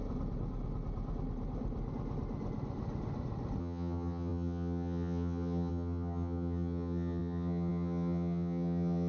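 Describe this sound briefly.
Indian cruiser motorcycle's engine running steadily while riding along a street, mixed with wind and road noise.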